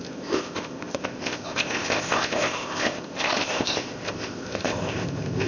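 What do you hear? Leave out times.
Crunchy puffed corn cereal (Reese's Puffs Bunnies) being chewed.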